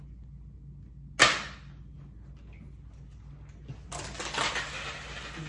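A single sharp plastic clack about one and a half seconds in. From about four seconds a rough scraping hiss follows as a Tupperware lid is pushed sliding across the wood floor with a stick.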